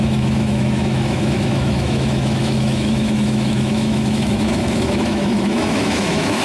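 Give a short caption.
Open-exhaust Plymouth drag car engine running at a slow roll, a steady loud lumpy rumble.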